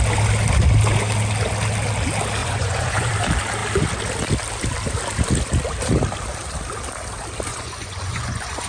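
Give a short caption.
Shallow spring-fed creek trickling steadily over sand and stones.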